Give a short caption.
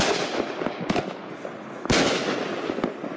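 Aerial fireworks going off.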